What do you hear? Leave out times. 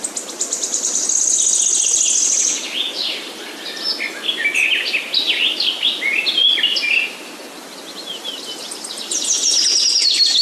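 Birds chirping and singing.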